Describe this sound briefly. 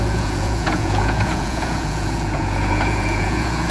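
JCB 3DX backhoe loader's diesel engine running steadily while the backhoe arm and bucket work, with a handful of sharp clanks and knocks from the bucket and arm, the loudest a little past the two-thirds mark.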